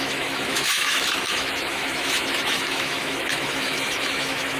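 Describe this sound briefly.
A steady low mechanical hum, like a fan.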